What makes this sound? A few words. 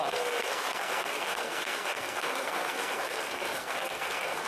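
applause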